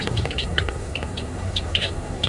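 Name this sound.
pouring oil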